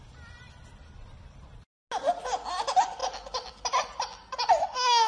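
After a quiet first two seconds, a baby laughing in repeated loud bursts, as a dog nuzzles and licks at its hand.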